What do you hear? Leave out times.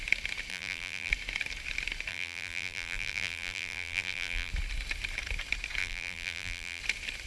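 Peppers, onion and strips of meat sizzling in a frying pan on a small camping gas stove: a steady crackle full of small ticks.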